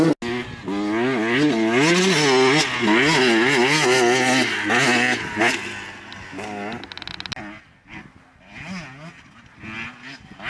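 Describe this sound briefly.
Two-stroke single-cylinder engine of a KTM 125 XCW enduro bike revving up and easing off again and again as it is ridden off-road. It comes in several separate stretches that cut off suddenly.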